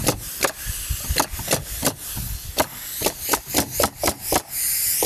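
Pneumatic coil roofing nailer firing in quick succession, about four shots a second, driving ring-shank nails through tin caps to fasten 30 lb felt to the roof deck.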